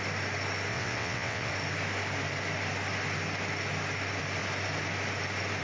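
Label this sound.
drilling rig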